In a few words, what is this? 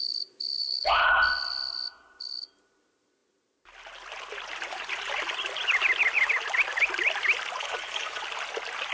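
cricket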